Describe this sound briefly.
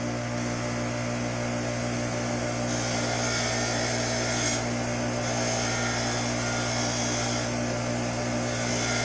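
Bench grinder running with a steel wire wheel, wire-brushing small steel bicycle clamp parts clean.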